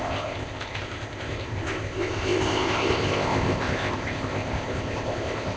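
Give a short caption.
Roller coaster car rumbling along its steel track. The sound swells and fades several times as the car passes nearer and farther.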